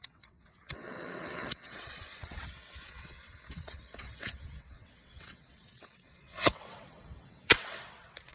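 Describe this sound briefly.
Homemade bottle rocket being fired.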